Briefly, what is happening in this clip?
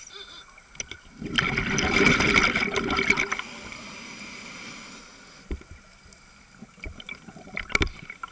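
Scuba diver's regulator breathing heard underwater.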